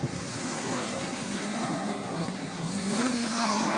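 Electric 1/10-scale RC touring cars with 10.5-turn brushless motors whining as they race around the track, the pitch rising and falling as they pass, most plainly about three seconds in.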